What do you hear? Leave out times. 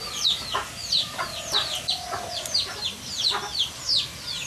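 Chicks peeping.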